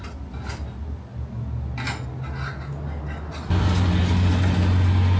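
A few light clicks of clothes hangers being hooked onto a drying pole. About two-thirds of the way through this gives way abruptly to a steady low hum of outdoor ambience with distant traffic.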